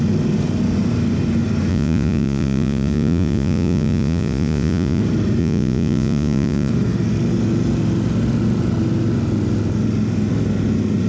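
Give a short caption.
ATV engine running steadily under way, loud and even, with no revving up or down.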